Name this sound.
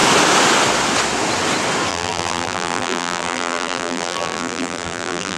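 surf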